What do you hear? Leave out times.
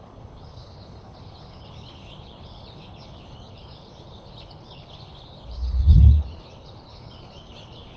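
Many small birds chirping and twittering at once in a dense, overlapping chorus over a low steady rumble.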